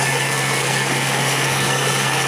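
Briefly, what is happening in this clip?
Tractor engine running steadily, belt-driving the turbine pump of a newly bored tube well, with a steady low hum. Water gushes out of the discharge pipe and splashes into a pit.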